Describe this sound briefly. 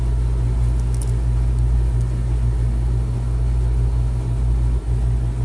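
A steady low hum, with a few faint light clicks of a small screwdriver driving a screw into a bracket.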